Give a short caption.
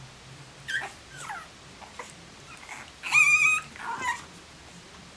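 Six-week-old Boston Terrier puppies whimpering: a few short, falling whines.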